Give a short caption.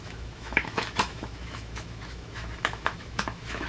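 Clear plastic binder pocket pages rustling and crinkling as photocards are slid into the sleeves, with a few short light clicks and taps.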